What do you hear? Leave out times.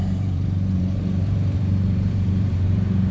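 A motor running steadily, a low even drone with no change in pitch.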